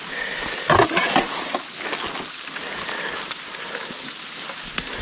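Steady hiss of hail and rain falling on brush and the forest floor, with a cluster of sharp knocks about half a second in and a few more near the end.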